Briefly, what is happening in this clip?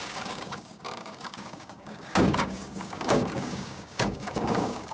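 Polystyrene insulation sheet being forced out of a stainless steel incubator cabinet: irregular scraping and creaking of the foam against the walls, with several sharp knocks.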